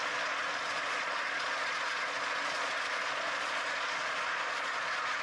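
New Holland CR9080 combine harvesting corn: a steady mechanical rattle and hiss from the corn header and threshing machinery, with a faint steady hum from the machine beneath it.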